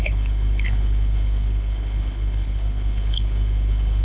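Four faint, sparse clicks from a computer keyboard as text is typed, over a steady low electrical hum.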